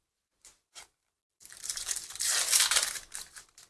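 Foil wrapper of a trading-card pack torn open and crinkled: about two seconds of rustling, crackling tearing, after a couple of faint clicks.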